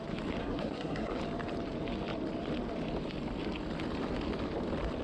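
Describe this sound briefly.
E-bike riding over a rough unsurfaced track: tyres crunching and rattling with many small clicks, a faint steady whine from the motor, and wind on the microphone.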